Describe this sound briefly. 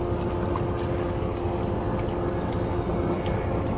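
Fast passenger ferry's engines droning steadily as it cruises past, a hum of several steady tones over a wash of water noise.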